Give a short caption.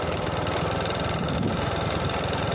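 A small engine running steadily at low revs, a low pulsing hum.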